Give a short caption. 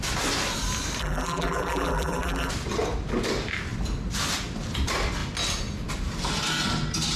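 Irregular clanks, knocks and clicks of hand tools and metal parts being worked at a car's front wheel hub, with no steady rhythm.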